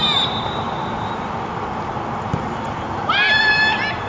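High-pitched shouts from players or spectators on an open soccer field, with one long, high yell about three seconds in, over steady outdoor background noise.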